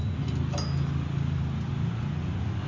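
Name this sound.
bicycle pump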